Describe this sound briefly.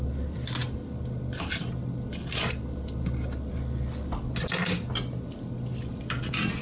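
Napa cabbage leaves being handled and laid on a wooden cutting board: about five short crinkly rustles.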